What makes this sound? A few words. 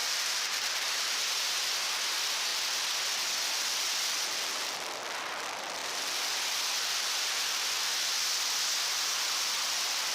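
wind noise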